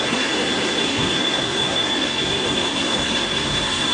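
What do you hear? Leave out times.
Steam locomotive passing close by.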